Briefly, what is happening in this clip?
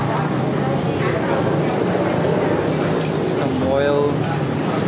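Busy noodle-shop hubbub: overlapping voices, with scattered clinks of metal utensils and china bowls.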